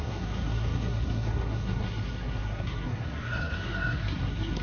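Diesel engine of a Thaco Foland truck heavily loaded with acacia logs, running steadily as it starts down a steep dirt slope. A brief high tone sounds about three seconds in.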